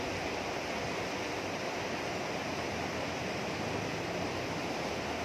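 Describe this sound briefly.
River water rushing steadily over rocks in shallow rapids.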